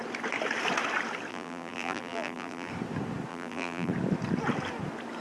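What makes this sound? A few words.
water splashing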